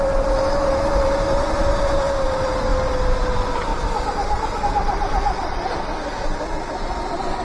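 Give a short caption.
Electric dirt bike motors whining while riding.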